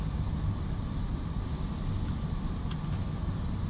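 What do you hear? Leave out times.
Steady low rumble of workshop background noise.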